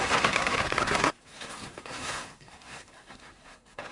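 Fried potato chips rattling hard inside a paper bag as it is shaken to coat them with seasoning powder, stopping about a second in. Softer paper rustling and chips sliding follow as the bag is tipped and the chips are poured out onto a plate.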